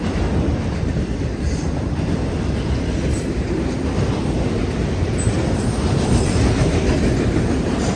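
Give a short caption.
Freight train of autorack cars rolling past close by: a steady heavy rumble of wheels on rail, with short high-pitched squeals from the wheels now and then.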